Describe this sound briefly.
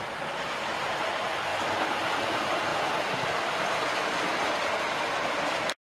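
Model Class 411 4-CEP electric multiple unit running on the layout's track with a steady running noise.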